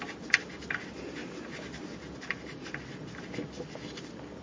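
Oil drain plug being turned back into the oil pan by gloved fingers: light scraping and a few sharp little metal clicks, the loudest about a quarter second and half a second in.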